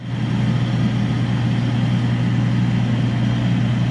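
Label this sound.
cordless drill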